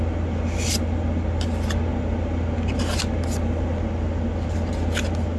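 Magic: The Gathering trading cards sliding and flicking against each other as they are flipped through by hand: several short, sharp swishes, over a steady low hum.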